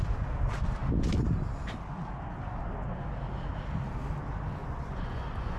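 Footsteps and camera handling: a few sharp clicks in the first two seconds and a louder thud about a second in, over a steady low rumble.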